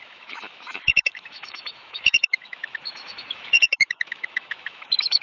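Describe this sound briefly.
Bald eagles calling: repeated bursts of rapid, high chattering whistles over a steady hiss of rain, with scattered sharp taps.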